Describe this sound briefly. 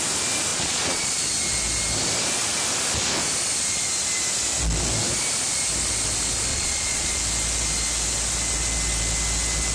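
Jet engine of a jet-powered Kenworth show truck running steadily: a loud rush with a high, even turbine whine.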